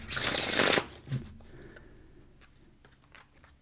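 Tarot cards being shuffled by hand: a loud rustling burst of cards in the first second, then softer card rustles and light taps that fade away.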